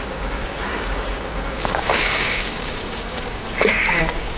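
Flying insects buzzing close by, with a single sharp click near the end.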